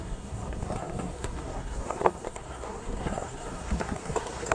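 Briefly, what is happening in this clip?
Ford SUV's tyres rolling slowly over a loose, rocky dirt track: gravel crunching, with many sharp clicks and cracks of stones shifting under the wheels.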